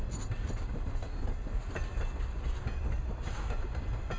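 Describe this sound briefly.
Cars of a double-stack intermodal freight train rolling steadily past: a continuous rumble of steel wheels on rail with clickety-clack from the wheels.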